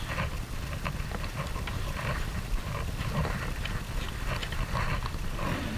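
Cabinet drawer being handled and slid shut on its drawer slides, giving scattered light clicks and knocks, over a steady low rumble that is the loudest thing throughout.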